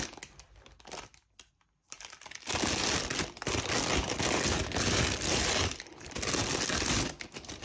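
Clear plastic wrapping and small plastic bags of diamond painting drills crinkling as they are handled, in irregular bursts with a pause about half a second in and a lull near the end.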